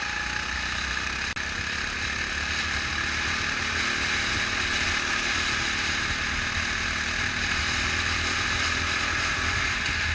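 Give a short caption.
Go-kart engine running steadily at speed, heard from an onboard camera, with a deep wind rumble on the microphone.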